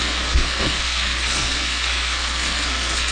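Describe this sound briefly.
Steady hiss and low electrical hum of the recording microphone.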